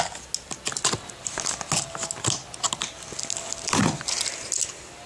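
A pocket knife working at a cardboard box to cut it open: a run of irregular sharp clicks and taps, with one louder knock about three and a half seconds in.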